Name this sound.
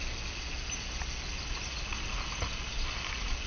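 footsteps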